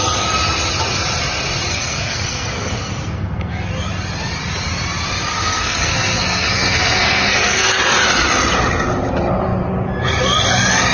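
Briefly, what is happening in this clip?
Traxxas Ford Mustang RC car's electric motor and drivetrain whining, the pitch rising and falling again and again as it speeds up and slows down, with tyre noise on asphalt. The sound drops out briefly a few times.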